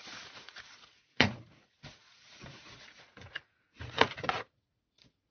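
Bubble wrap and a cardboard box being handled, crinkling and rustling, with a sharp knock about a second in and a short cluster of clattering knocks about four seconds in.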